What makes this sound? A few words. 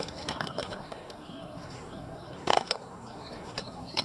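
fishing tackle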